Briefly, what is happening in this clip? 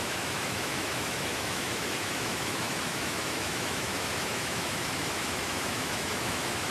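Spring water gushing from a cave and tumbling down a rocky creek bed as a foaming whitewater torrent, a steady, even rush.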